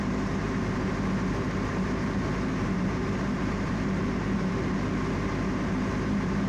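22 kVA Able diesel generator running steadily with a constant hum, carrying a light load.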